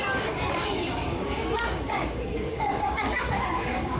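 Children's voices shouting and calling out on a football pitch, heard as scattered short shouts over open-air background noise.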